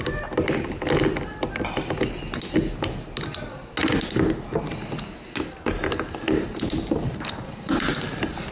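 Ratchet wrench with a 14 mm socket clicking in short irregular bursts as it works the bolts loose on an air-suspension valve manifold.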